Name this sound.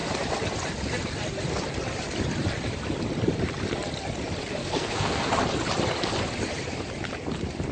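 waves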